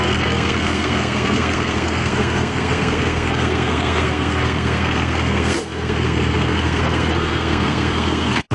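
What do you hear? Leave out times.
Truck engine idling steadily.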